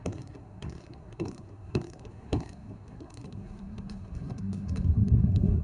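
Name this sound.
torque wrench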